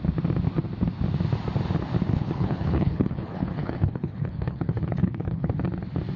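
Aerial firework shells bursting in quick succession, a dense run of bangs and crackling that thins a little near the end.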